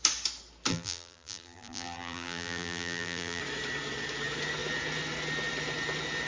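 A few clunks, then an electric mixer starts about one and a half seconds in and runs steadily, beating cake batter.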